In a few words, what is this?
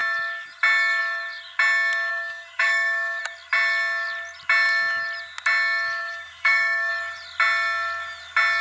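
crossing bell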